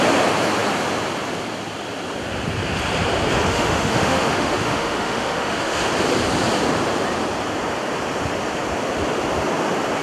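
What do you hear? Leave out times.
Ocean surf.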